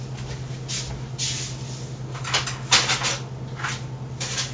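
Scattered off-camera handling noises of someone fetching a pair of scissors: a few scuffs and clicks and a sharper knock about two and a half seconds in, over a steady low electrical hum.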